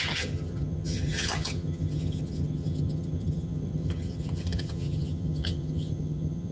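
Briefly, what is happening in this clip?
Packaging handled by hand: a few light rustles and taps.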